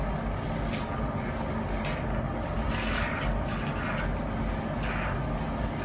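Suction pump of a hydrogen-oxygen bubble facial machine running steadily, with a few short hisses from the handpiece tip as it draws on the skin.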